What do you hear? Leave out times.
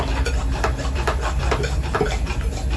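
Green plastic hand-pump garden sprayer being pumped and handled.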